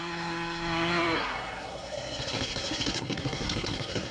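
Snowmobile engine: a steady drone that slides down and drops away about one and a half seconds in, then a rapid, even putter of about ten beats a second as it ticks over. Two sharp clicks come near the middle.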